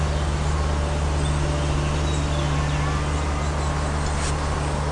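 A motor idling steadily: an even low hum that neither rises nor falls.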